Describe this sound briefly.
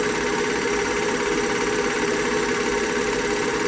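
Film projector running: a steady mechanical whirr with an even hum, unchanging throughout.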